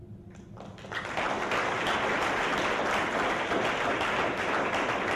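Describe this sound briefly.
Audience applause.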